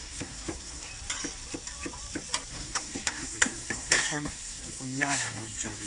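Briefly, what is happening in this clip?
Meat frying on a flat-top griddle, sizzling steadily, with metal utensils scraping and clicking against the griddle surface.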